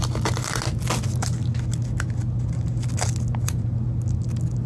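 Packaging torn open and crinkled by hand, loudest in a burst about half a second in, followed by lighter crinkles and small handling clicks over a steady low hum.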